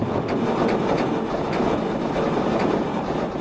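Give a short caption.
Sonified earthquake data from Japan.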